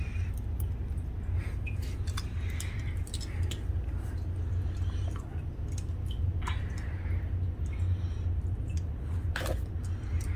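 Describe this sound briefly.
Irregular small clicks of metal and plastic Beyblade top parts being handled and fitted together, with a steady low hum underneath.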